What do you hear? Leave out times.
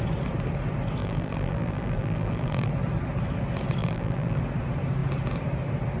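Brown tabby domestic cat purring steadily and loudly, held close to the microphone.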